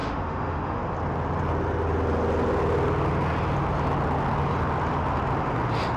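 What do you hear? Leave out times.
Road traffic on a multi-lane city road heard from a bicycle riding beside it: cars passing, with a low engine hum that swells and fades over most of the stretch, over a steady rush of wind and road noise.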